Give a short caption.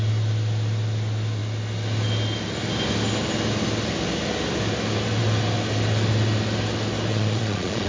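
Road traffic passing below.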